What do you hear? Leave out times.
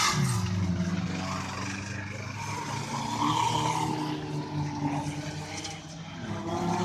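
Autocross race cars' engines at full effort on a dirt track.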